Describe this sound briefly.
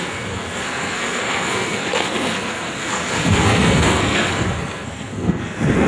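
Hurricane wind and storm-surge water rushing and churning.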